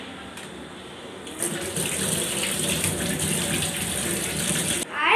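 Kitchen tap running onto vegetables being rinsed in a stainless steel sink, the flow coming on fuller about one and a half seconds in and cutting off suddenly near the end. A short burst of singing follows it.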